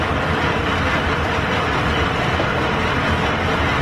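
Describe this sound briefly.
Belt-driven metal lathe, powered from an overhead line shaft, running steadily with a continuous mechanical clatter of gears and belts.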